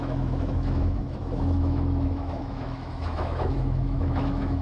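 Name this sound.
outboard motor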